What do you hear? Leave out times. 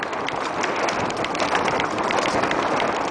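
Mountain bike descending a rocky trail at speed.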